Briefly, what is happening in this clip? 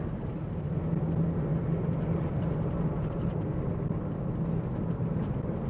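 Car engine and road noise heard from inside the cabin of a car being driven fast, as a steady drone.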